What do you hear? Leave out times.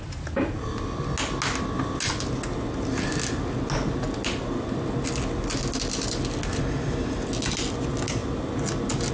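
Irregular clicks and crackles as a thin pry tool is worked along the glued edge of a cracked iPad 6 glass digitizer to free it from its strong adhesive.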